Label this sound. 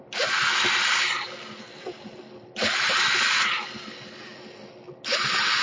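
power drill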